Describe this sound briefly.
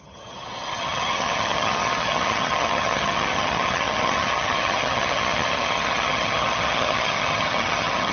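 Electric heat gun switched on with a click.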